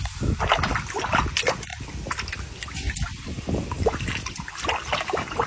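Black jaguar lapping and splashing the water of a metal stock tank and nudging a floating ball, a run of irregular short splashes and licks.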